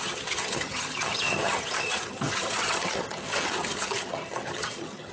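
Live mud crabs being shaken out of a woven basket into a plastic crate: a run of irregular clicks, scrapes and rustles as shells knock against each other, the basket and the crate, loudest at the start.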